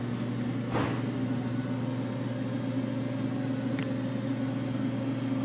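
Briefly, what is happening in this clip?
A steady machine hum.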